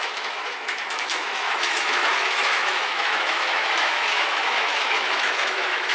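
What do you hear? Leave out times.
O scale model tram running along its track: a steady rolling rattle with scattered sharp clicks from the wheels on the rails, growing gradually louder.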